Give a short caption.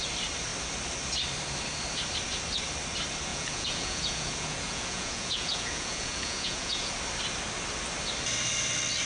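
Small birds chirping in many short, scattered calls over steady outdoor background noise.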